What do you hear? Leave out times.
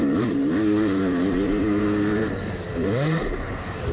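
Yamaha 250 two-stroke dirt bike engine revving hard and falling off again and again as the rider pins the throttle out of turns and shuts off before corners and jumps.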